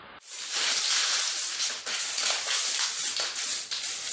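Aerosol spray paint can hissing in repeated bursts, some short and some long, as black paint is sprayed onto a wall. It starts suddenly about half a second in.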